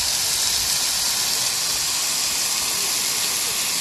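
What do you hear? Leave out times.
Waterfall spray and falling water heard from right beneath the falls.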